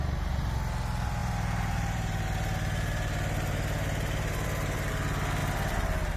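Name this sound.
generator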